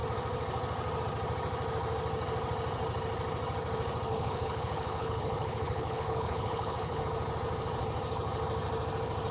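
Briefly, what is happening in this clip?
Engine of a wooden river boat running steadily at an unchanging pitch.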